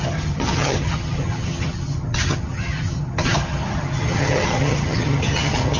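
About half a dozen short scrapes and knocks of a hand tool working wet cement mix in a plastic tub, over a steady low rumble.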